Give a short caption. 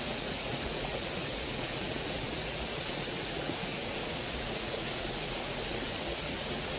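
Small stream running steadily, a continuous rush of water.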